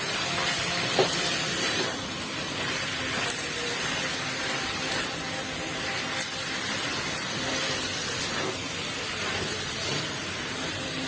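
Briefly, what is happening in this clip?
Minced chicken sizzling in oil in a non-stick wok while a silicone spatula stirs and scrapes it, with a few sharp taps of the spatula on the pan.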